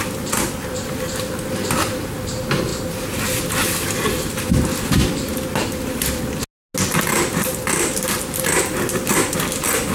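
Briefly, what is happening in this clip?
Scissors cutting a circle out of a yurt's canvas side cover and insulation: a string of irregular snips.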